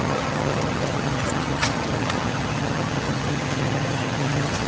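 Small three-bladed wind turbine spinning fast in gusty wind: a steady hum that grows stronger about halfway through, over a wash of wind noise, with a couple of faint ticks.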